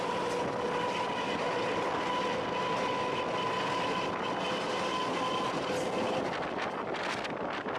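Class M4 diesel locomotive running at speed, heard from its cab window: a steady rush of running noise with a steady high whine that fades out about five and a half to six and a half seconds in. Gusts of wind hit the microphone near the end.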